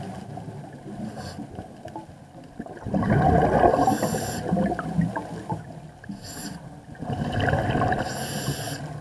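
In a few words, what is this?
scuba bubbles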